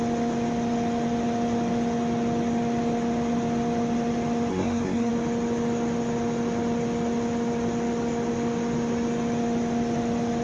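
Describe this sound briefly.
Cummins KTA50-G8 V16 diesel generator set running steadily: a loud, even engine sound with several constant humming tones and no change in speed.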